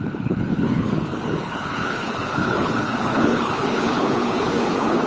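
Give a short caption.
JR East E531-series electric multiple unit running past at speed.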